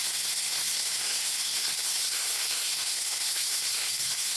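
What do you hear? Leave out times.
Aluminium pressure cooker's whistle weight venting steam at full pressure.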